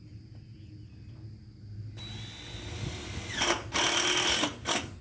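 Power drill driving a screw into a metal roof panel. The motor starts about one and a half seconds in and grows louder, runs hardest for most of a second near the end, then gives one short final burst.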